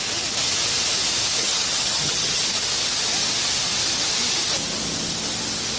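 Chicken and chicken-heart skewers sizzling steadily on hot flat griddles, a continuous hiss that drops a little quieter about four and a half seconds in.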